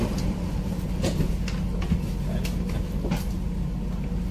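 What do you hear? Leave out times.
Dubai Metro train running along the track, heard from inside the carriage.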